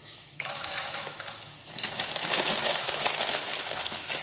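Plastic packet crinkling as it is handled and pulled open, an irregular crackle of small clicks that starts suddenly about half a second in and dips briefly partway through.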